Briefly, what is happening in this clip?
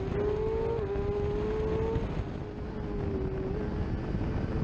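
600cc superbike engine running hard at racing speed, over a steady rush of wind noise.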